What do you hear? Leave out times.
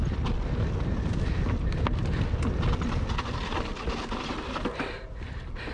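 Mountain bike ridden fast over rough trail: wind buffeting the camera's microphone, tyre noise and frequent rattles and clicks from the bike.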